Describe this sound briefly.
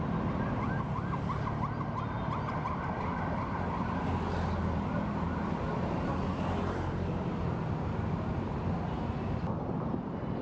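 Steady city road traffic from the elevated highway and nearby streets.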